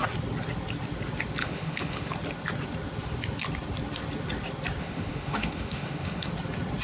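Fingers pressing and rubbing wet batter through a metal mesh sieve: faint, irregular small wet clicks and squelches, scattered unevenly throughout.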